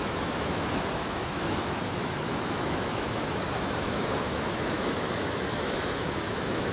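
Large waterfall of white water rushing, a steady, even noise with no breaks.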